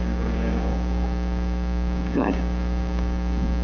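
Steady electrical mains hum, a low constant drone in the sound system, with one short spoken word a little past halfway.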